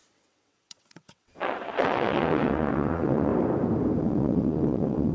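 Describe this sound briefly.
A few faint clicks.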